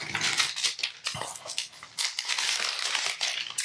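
Thin paper protective wrap being peeled off a new tablet and crinkled in the hands: a continuous run of dry crackling and rustling with many small sharp crackles.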